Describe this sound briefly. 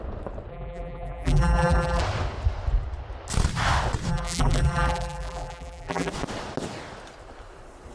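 Aerial firework shells (Italian 'bombe') launched one after another from ground mortars and bursting overhead.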